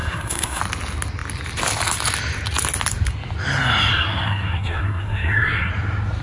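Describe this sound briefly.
Footsteps crunching through dry twigs, sticks and leaf litter on a woodland floor, with sharp snaps of breaking sticks.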